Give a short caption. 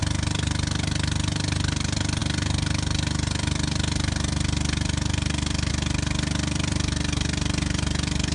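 Tow boat's engine running steadily at speed, close by, over a continuous rush of water.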